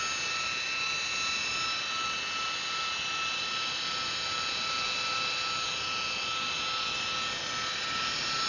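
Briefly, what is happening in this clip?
Flex rotary polisher with a foam pad running steadily against a plastic headlight lens during the cutting-compound buffing step, a steady whine over the rub of the pad.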